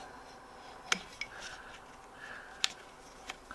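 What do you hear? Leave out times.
Utility knife cutting and scraping at the heat-shrink sleeving on a lathe motor's wires, with scattered small clicks and handling knocks.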